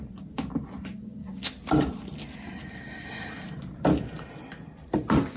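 A handful of sharp, separate taps and clicks of a tarot deck being handled and knocked against the tabletop, the loudest about two seconds in.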